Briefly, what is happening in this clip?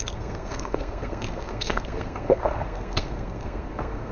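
Close-up chewing and mouth sounds of a person eating rice and curry by hand, with irregular wet smacks and clicks, a few louder than the rest.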